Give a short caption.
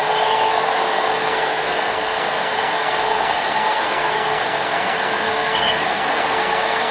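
Loaded light diesel trucks running past on a hill road, under a steady rushing noise.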